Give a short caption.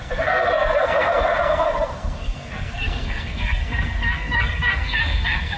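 Wild turkey gobblers gobbling from the roost before fly-down, several birds overlapping.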